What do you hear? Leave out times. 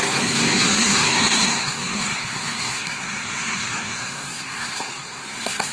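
Polaris quad (ATV) engine running while riding through grass.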